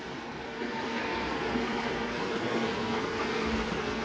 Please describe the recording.
Sound effects > Vehicles
tram passing near
Tram passing by a busy nearby road. Recorded on a walkway next to the busy road, using the default device microphone of a Samsung Galaxy S20+. TRAM: ForCity Smart Artic X34
tram, transport, urban